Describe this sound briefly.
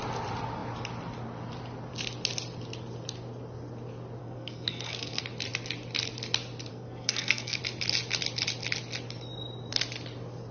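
Bursts of rapid clicking and rustling as a cat bites, clutches and kicks a plush toy, with a steady low hum underneath.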